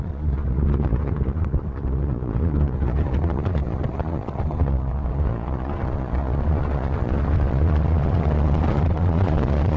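Wind buffeting the microphone: a loud, continuous low rumble with a rushing hiss over it, growing a little louder in the second half.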